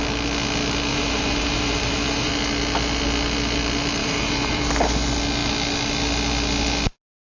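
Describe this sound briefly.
Steady electrical hum with hiss and a low rumble, with a few faint clicks.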